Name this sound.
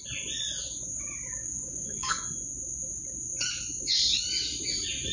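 birds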